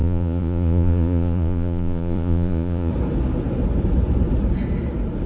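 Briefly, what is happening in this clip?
Steady low engine and road rumble of a car driving along a paved road, heard from inside the cabin.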